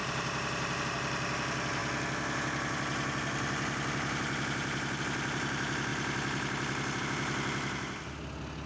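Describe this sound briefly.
Yanmar 6LP six-cylinder marine diesel engine running.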